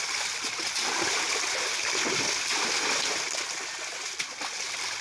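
Many large fish crowded in a drawn-in net thrashing in shallow water: repeated sharp splashes over a steady wash of churning water.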